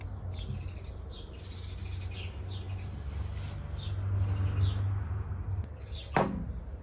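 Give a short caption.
Small birds chirping intermittently in the background.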